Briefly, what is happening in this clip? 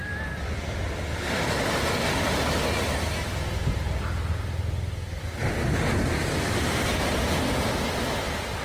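Small sea waves breaking and washing up a sandy beach.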